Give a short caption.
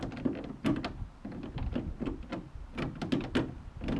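Irregular clicks and dull knocks as the hook bolts holding a PVC outrigger crossbar to a canoe's gunwale are worked loose and the pipe frame shifts against the hull.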